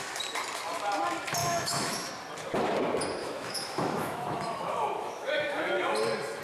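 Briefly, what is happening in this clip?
A basketball bouncing on a hardwood gym floor during play, with players and onlookers shouting and calling out, echoing in the large hall.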